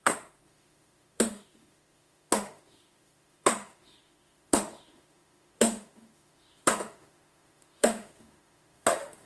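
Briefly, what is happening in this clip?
A talwar striking a tape-wrapped wooden pell in a steady run of about 27 sharp knocks.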